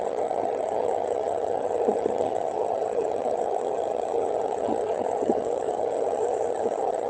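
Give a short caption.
Cat purring steadily.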